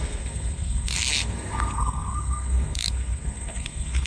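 Steady high-pitched insect drone, typical of mangrove crickets or cicadas, with a short warbling trill a little under two seconds in and two brief rustling noises about a second in and about three seconds in.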